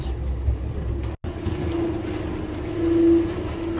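Steady machine hum from the cable car station's machinery, with a low rumble. The hum swells a little near the end, and the sound cuts out completely for a moment about one and a half seconds in.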